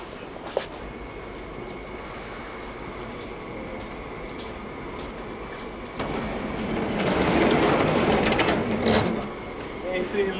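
Heavy sliding barn door rumbling along its track as it is pushed open, for about three seconds, ending in a knock. Before it there is only a low, steady barn background.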